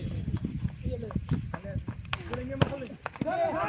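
A volleyball being struck by players' hands: a few sharp slaps, the loudest two a little past the middle, among players' shouts.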